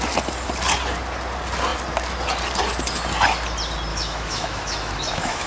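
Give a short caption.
Two Dalmatians play-fighting on grass: scuffling and irregular thuds of their paws as they rear up and tussle.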